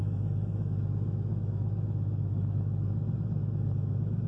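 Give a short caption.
Porsche 911-based 934 Turbo widebody race car's air-cooled flat-six idling steadily, heard from inside the cabin.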